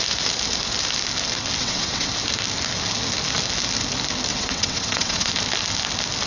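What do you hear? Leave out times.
Small waterlogged mains transformer overheating with one winding shorted, sizzling and crackling as the water in its windings boils off as steam.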